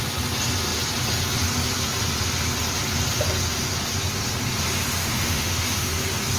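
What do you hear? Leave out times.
Sliced cucumber and meatballs sizzling steadily in a hot wok, over a steady low hum.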